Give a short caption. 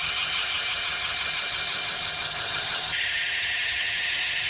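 Belt grinder running, its abrasive belt sanding the edge of a 2.4 mm Kydex sheath held against it with a steel template screwed on. The noise is steady and loud.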